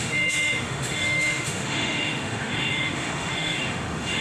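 Vehicle reversing alarm beeping at an even pace, one short beep about every three-quarters of a second, over the low running of heavy vehicle engines. A couple of sharp knocks sound in the first second or so.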